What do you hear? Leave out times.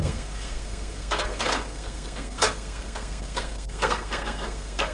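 Irregular light clicks and taps of a floor fan's plastic safety grille being handled and fitted together, the front grille seated onto the rear one.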